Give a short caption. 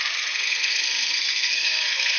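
Turning gouge cutting a spinning wooden waste block on a Record Power wood lathe.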